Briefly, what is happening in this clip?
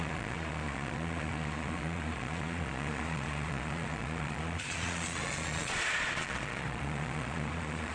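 Standby generator set running with a steady drone.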